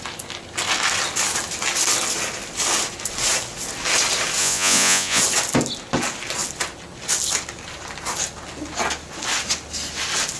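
Small landscape gravel crunching and rattling in irregular bursts under a baby's hands, knees and shoes as he shifts, moves across it and pulls himself up.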